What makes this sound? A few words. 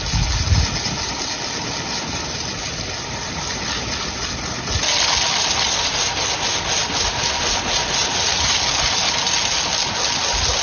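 wood saw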